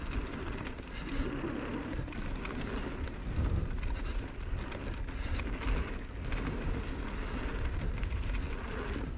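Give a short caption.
Wind buffeting a helmet-mounted action camera while a downhill mountain bike rolls down a rough dirt trail, with steady tyre noise and frequent clatter and knocks from the bike over roots and rocks.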